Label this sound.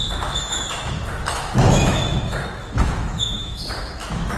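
table tennis rally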